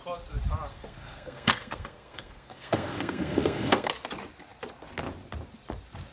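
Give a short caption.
Skateboard wheels rolling on a wooden mini ramp, broken by many irregular sharp clacks and thuds as the board's tail and wheels hit the plywood and boards clatter down after bails.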